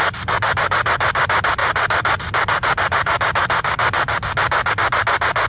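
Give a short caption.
A spirit box sweeping the radio band: a continuous, loud, rapidly chopping burst of radio static.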